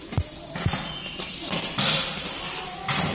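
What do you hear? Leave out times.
Scattered hollow knocks of plastic ball-pit balls being handled, dropped and bouncing on a tiled floor and against a metal basin.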